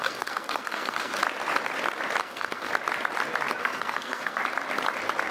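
Applause from a small group of people, many hands clapping unevenly.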